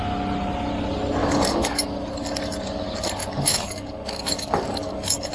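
Steel anchor bolts clinking and jangling against each other as a handful is pulled from a cardboard box, in a scatter of sharp clinks over a few seconds. A truck engine runs steadily underneath.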